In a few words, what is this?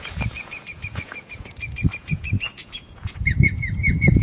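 bird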